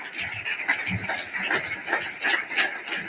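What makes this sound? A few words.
applause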